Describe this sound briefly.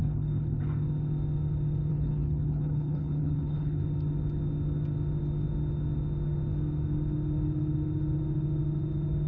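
Steady loud hum and low rumble inside the cabin of a parked Airbus A319.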